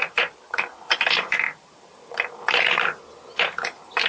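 Marbles rolling and dropping through a wooden marble adding machine, clicking against its wooden switches and each other. They come in several short bursts of rattling clicks a second or so apart.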